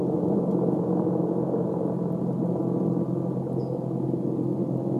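A steady low mechanical drone with several held tones, with a faint short high chirp about three and a half seconds in.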